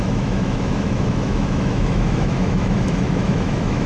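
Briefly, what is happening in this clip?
Interior road noise of a four-wheel-drive vehicle driving on a wet road.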